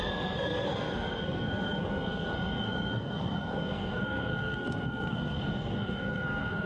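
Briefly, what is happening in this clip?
MiG-15 UTI's centrifugal-flow turbojet running on the ground at idle: a steady rushing noise with a high whine over it.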